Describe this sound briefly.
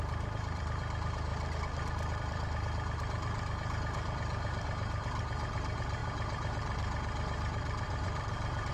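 Tractor engine running steadily at an even cruising speed, heard up close from the driver's seat just behind the bonnet.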